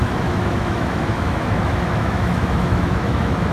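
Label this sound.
metro train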